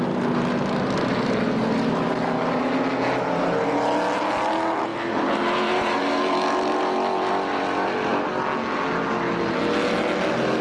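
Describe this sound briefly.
Late model stock car V8 engines running laps on a paved oval, the engine note rising and falling as the cars go around.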